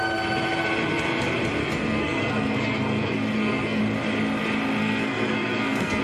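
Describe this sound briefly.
Powerviolence band playing live, loud and dense: distorted guitar and bass with drums in a steady wall of noise.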